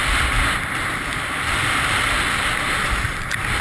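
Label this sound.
skis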